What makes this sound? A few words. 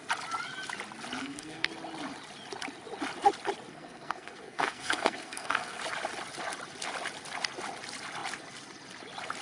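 water splashing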